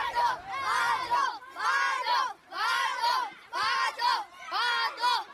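A group of children shouting together in unison, in an even rhythm of about one shout a second.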